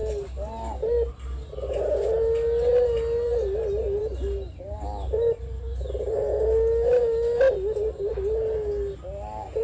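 Caged barbary dove (puter) cooing in the long, high 'ngelik' style. It gives two long held coos of about two seconds each, with shorter wavering coos between them.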